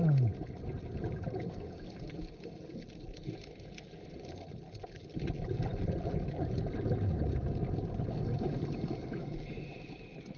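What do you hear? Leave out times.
Scuba diver breathing through a regulator underwater: repeated bubbling rushes of exhaled air, several breaths in a row, with a faint hiss between them on the inhale.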